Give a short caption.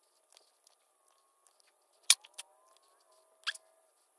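Camera handling and footsteps: a few sharp clicks and knocks over quiet room tone.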